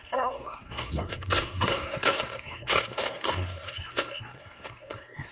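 A dog barking several times in quick succession, about two or three barks a second, loudest in the middle of the stretch.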